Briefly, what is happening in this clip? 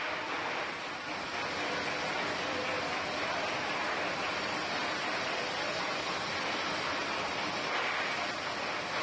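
Continuous chip-frying line running: a steady rushing noise of the fryer and its machinery, with a faint steady hum underneath.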